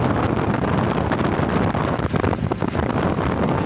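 Steady wind rushing over the microphone of a moving motorcycle, with the ride's engine and road noise underneath.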